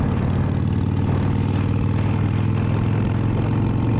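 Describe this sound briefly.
Harley-Davidson Sportster Iron 883's air-cooled V-twin engine running steadily under way, with wind noise over it.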